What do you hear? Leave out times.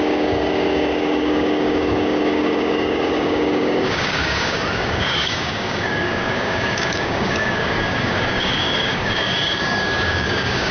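Large-scale RC model trucks running.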